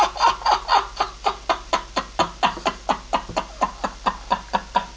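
A man laughing in a long, even run of short 'ha' pulses, about four or five a second.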